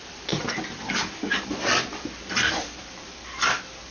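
Two dogs play fighting, giving a string of short growls and barks, the loudest one near the end.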